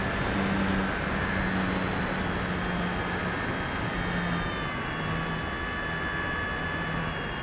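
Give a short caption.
Durafly Tundra RC plane's electric motor and propeller running, heard from an onboard camera with heavy wind rush over the microphone.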